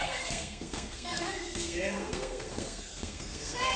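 Dull thuds of boxing-gloved punches landing on a partner's covering gloves and headgear in ground-and-pound drilling, under voices in the gym hall.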